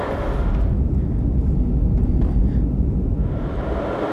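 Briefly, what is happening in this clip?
A car driving along a road, with steady engine and tyre noise.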